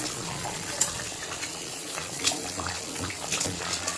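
Crab curry simmering in a pot: the thick gravy bubbling with low, irregular plops and scattered small pops.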